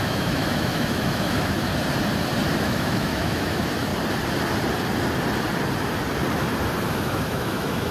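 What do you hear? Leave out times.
A swollen river in flood rushing past as a churning, muddy torrent: a steady rushing noise.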